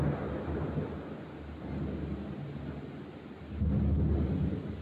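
Thunder in a heavy thunderstorm. A loud peal at the start rolls away into a long, low rumble, and a second loud clap breaks about four seconds in and rumbles off in turn.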